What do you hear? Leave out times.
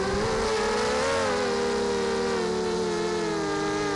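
The four Tiger 1806 2300KV brushless motors of a mini quadcopter spinning 5-inch Gemfan props, heard close up from the onboard camera.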